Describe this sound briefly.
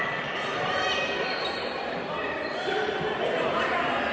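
Live basketball game in a gym: many voices of players and crowd calling out at once, with a ball bouncing on the hardwood court.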